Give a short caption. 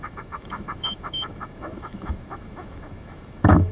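Scattered knocks and clunks of handling aboard a plastic kayak while a cod is reeled up and lifted in.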